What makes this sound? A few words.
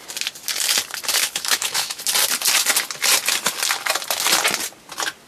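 plastic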